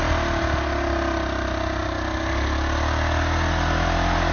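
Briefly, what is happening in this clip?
ATV engine running as the quad is ridden through deep snow, its pitch rising and falling with the throttle.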